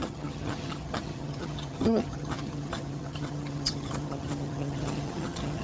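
Close-miked chewing of a mouthful of fresh green chili pepper, with crisp wet mouth clicks about twice a second. A brief hummed "mm" comes about two seconds in, over a steady low hum.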